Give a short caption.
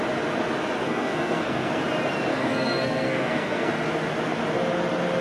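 Electric power car of an ICE 1 high-speed train running with a steady, loud hum.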